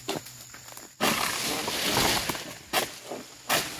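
Oil palm fronds rasping and rustling as a long-handled pole sickle (egrek) cuts into the palm's crown: a noisy stretch of about a second and a half starting about a second in, then two sharp knocks near the end.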